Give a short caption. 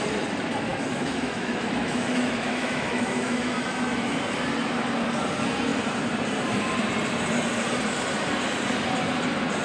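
Steady, even din of a busy indoor ice rink, with a low hum running under it throughout.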